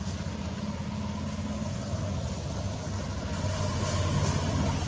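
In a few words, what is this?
engine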